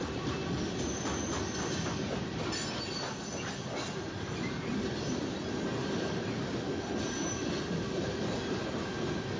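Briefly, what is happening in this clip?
Freight train of open-top coal hopper cars rolling steadily past at close range: a continuous heavy rumble and rattle of the cars, with short high-pitched wheel squeals coming and going and the clack of wheels over the rail joints.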